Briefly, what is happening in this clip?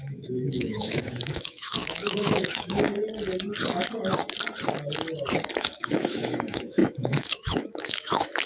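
Close-miked biting and chewing of a crunchy, powdery white substance, with dense crunches and mouth clicks.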